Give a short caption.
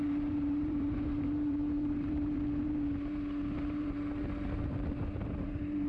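A 40 hp outboard motor drives a small speed boat at speed with a steady drone, over rushing wind and water noise.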